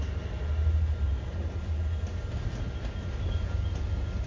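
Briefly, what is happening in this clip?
Ride noise inside a moving bus: a steady deep rumble from engine and road that swells and eases, with a faint high whine coming and going.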